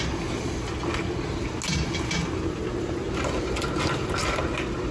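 Hard blue crab shells clicking and clacking as the crabs are picked up and packed into a stainless steel steamer pot: a few light clicks and one sharper clack about two seconds in, over a faint steady hiss.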